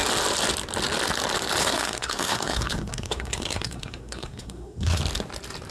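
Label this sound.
plastic bag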